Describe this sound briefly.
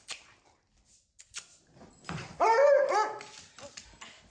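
Dog barking in play.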